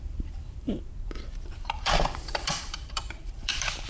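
Several sharp metal clicks and taps of a screwdriver and small parts against an aluminum Rochester Quadrajet carburetor during disassembly, the loudest about two seconds in.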